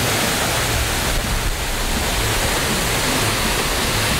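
Loud, steady rush of falling water.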